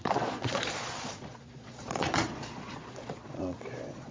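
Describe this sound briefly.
Handling noise as a bunch of truck keys and other items are picked up and moved about on a desk.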